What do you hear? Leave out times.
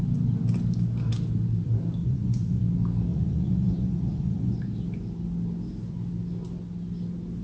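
A low, steady hum with a few faint light clicks over it.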